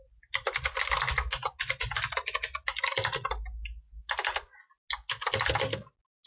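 Typing on a computer keyboard: fast runs of keystrokes broken by short pauses.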